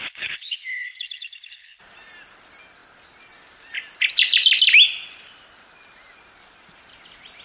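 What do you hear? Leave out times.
Kirtland's warbler singing.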